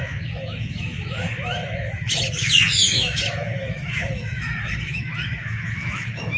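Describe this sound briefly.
Mynas calling.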